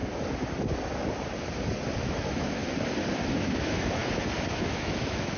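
Rough sea surf breaking and washing up a shingle beach, with wind buffeting the microphone in gusts.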